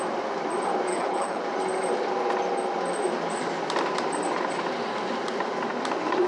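Inside a New Flyer city bus under way: steady engine and road noise, with a few sharp rattling clicks about four and six seconds in and the engine note rising and falling near the end.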